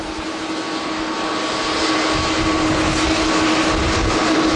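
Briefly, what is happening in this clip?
Twin jet engines of a Boeing 787 at takeoff power as the airliner rolls down the runway and lifts off.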